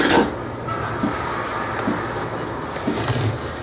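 Kitchen handling sounds at a stand mixer: a brief noisy rush at the very start, then a quiet low hum with a few light knocks near the end as a spatula meets the stainless steel mixing bowl.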